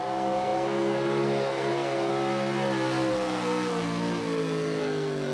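Super modified pulling truck's engine running at high revs under load as it drags the weight sled down the track. The pitch holds steady, then falls over the last two seconds as the engine loses revs near the end of the pull.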